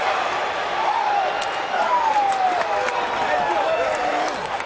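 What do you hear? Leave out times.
Baseball stadium crowd noise in a TV broadcast: a steady din of many voices with scattered individual shouts.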